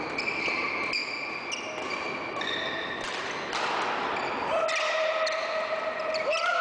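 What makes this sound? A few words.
shoe squeak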